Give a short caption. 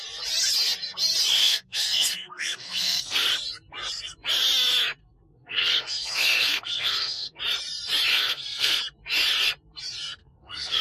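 Repeated calls of the chồn đèn, a small weasel-like carnivore, as used for a hunters' lure recording.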